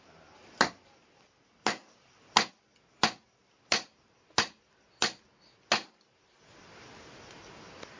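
A series of about nine sharp knocks, roughly one every 0.7 seconds, stopping about six seconds in. A steady hiss then comes in.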